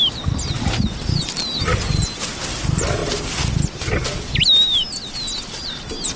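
Leopards giving low, irregular grunts that stop about four and a half seconds in, over repeated short, sweeping bird chirps.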